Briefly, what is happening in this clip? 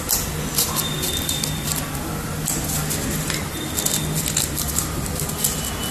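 Scissors snipping small cuts into a stack of crepe-paper petals.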